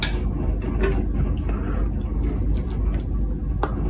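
A few faint clicks and clinks of kitchen utensils being handled: a sharp click just after the start, a softer one about a second in, and a clink near the end as a stainless slotted spoon is taken up to scoop peppers from the pot.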